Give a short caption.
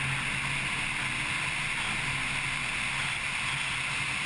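Steady rush of wind and road noise over a camera on the front lid of a Porsche 911 Carrera S at track speed, with the rear-mounted flat-six engine faint beneath it.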